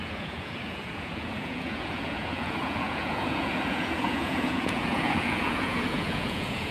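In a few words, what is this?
road traffic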